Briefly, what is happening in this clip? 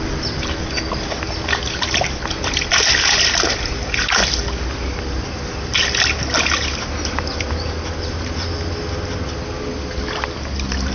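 Eight-month-old dog splashing as it wades and paws through a shallow stream.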